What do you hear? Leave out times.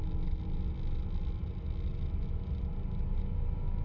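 Renault Mégane R.S. 275 Trophy's turbocharged 2.0-litre four-cylinder engine under full-throttle acceleration, heard from inside the cabin: the engine note climbs steadily in pitch, drops back at each of several upshifts, and each gear runs longer than the last. Road and wind rumble grow louder as the speed rises.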